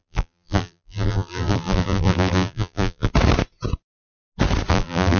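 Crowd applause, heard as dense crackling that breaks off into sudden dropouts of total silence several times.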